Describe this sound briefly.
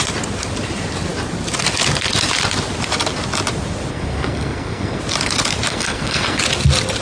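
Metallic foil crinkle-ball cat toy crinkling in several short bouts as a kitten bats and grabs it, with a few soft knocks.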